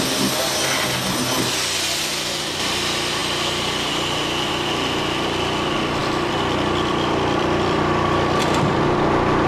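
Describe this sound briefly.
Corded angle grinder running, grinding down the concrete floor slab in a door opening to take off high spots and level it for the door sill.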